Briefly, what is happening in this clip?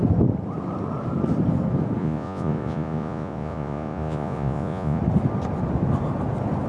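A goalkeeper's quick footsteps on artificial turf, with a few short thuds from a football being played, over wind on the microphone and steady outdoor background noise.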